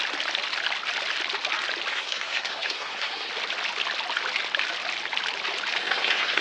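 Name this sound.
fountain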